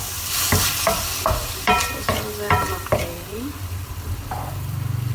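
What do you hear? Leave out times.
Thin slices of beef sizzling in a stainless steel frying pan while a wooden spatula stirs and scrapes them, with frequent sharp knocks of the spatula against the pan that ring briefly.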